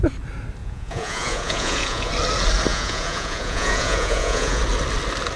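GasGas electric trial bike riding along a gravel track, with a steady rush of tyre and wind noise that swells about a second in as it picks up speed. No combustion engine is running.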